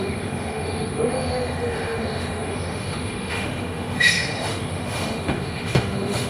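Steady low rumble with faint gliding tones, a brief high squeal about four seconds in, and several sharp knocks after it.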